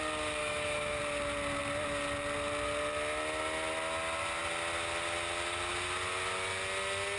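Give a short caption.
Honda CBR600RR's inline-four engine running hard on track, heard from a camera on the bike's fairing. The revs rise and fall through the lap, with several short, sharp dips in pitch at the gear changes.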